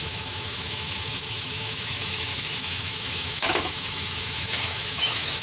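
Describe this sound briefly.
Spaghetti and meat sauce sizzling in a hot frying pan on a gas hob, a steady hiss.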